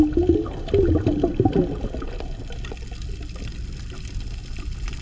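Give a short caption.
Underwater sound recorded with the microphone below the surface.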